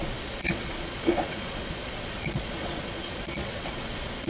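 Computer mouse button clicks: four quick paired clicks, each a press and release, spaced about a second apart, with a fainter one between the first two, over near silence.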